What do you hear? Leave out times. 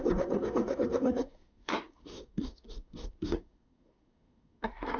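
A brush scrubbing a wet, rusty metal fitting hard and fast in two long spells of strokes.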